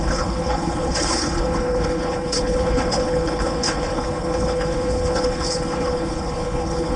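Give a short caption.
Electric drive of an EasyMile EZ10 driverless shuttle bus whining at a steady pitch while it cruises slowly, heard from inside the cabin, with a few light clicks.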